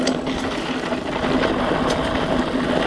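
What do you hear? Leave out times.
Mountain bike riding downhill on dirt singletrack. The tyres roll and crunch over the dirt, the bike rattles, and the rear hub gives a steady mechanical buzz while coasting.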